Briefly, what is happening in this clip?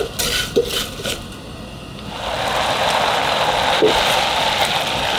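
A spatula stirring diced peach and sugar in a saucepan.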